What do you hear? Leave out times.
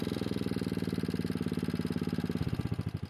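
Honda HRU216 lawn mower engine shut off.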